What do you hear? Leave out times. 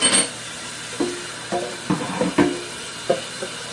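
Tap water running into a stainless steel sink while a bread maker's metal nonstick pan is rinsed and scrubbed by hand.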